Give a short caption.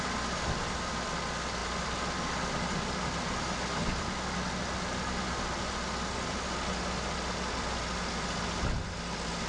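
VAZ-2109 petrol engine running, heard from inside its engine bay while the car is driven.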